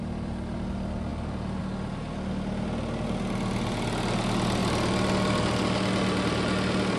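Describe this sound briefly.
Case SV300 skid steer's 90 hp diesel engine running steadily.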